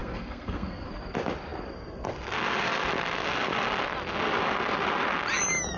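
10-gō (30 cm) aerial firework shell: a couple of sharp pops, then crackling and sizzling from its glittering rising tail, a brief high whistle, and a loud deep boom near the end as the shell bursts.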